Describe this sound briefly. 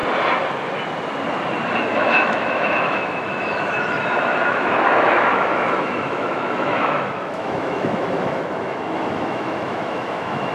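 Embraer E175 regional jet's turbofan engines coming in to land.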